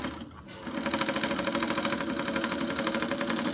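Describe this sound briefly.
Köhler B-400 serger (overlock machine) running fast, stitching along a fabric edge with a rapid, even chatter.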